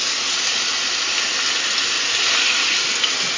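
Chunks of ground meat frying in olive oil in a shallow pan, a steady sizzle.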